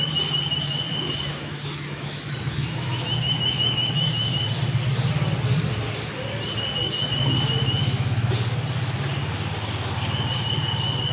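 A bird's rapid trilled call, about a second long, repeated every two to three seconds over a steady low hum.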